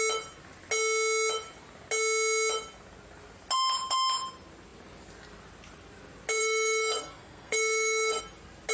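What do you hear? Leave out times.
HP ProBook 440 G7 laptop sounding its startup warning beeps.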